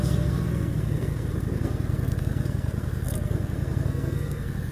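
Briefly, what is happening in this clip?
Honda VT750S motorcycle's V-twin engine running at low road speed, heard from the rider's seat.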